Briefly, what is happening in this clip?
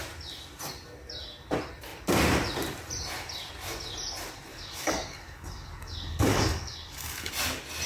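Cut fronds of a Washingtonia filifera palm dropping and striking the ground.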